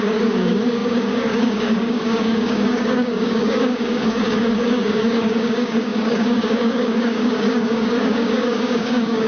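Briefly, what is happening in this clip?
Many honeybees buzzing together in a steady, unbroken drone: a low hum with a strong overtone above it.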